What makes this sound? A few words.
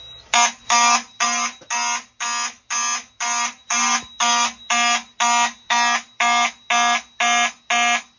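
fire alarm horn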